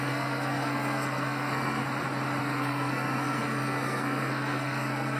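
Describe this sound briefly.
Diesel engines of a road-surfacing machine and its dump truck running steadily, a constant low hum under a broad mechanical rumble.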